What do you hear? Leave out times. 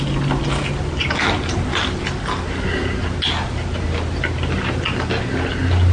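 Close-miked eating of fried chicken drumsticks: chewing, with scattered sharp mouth smacks and clicks.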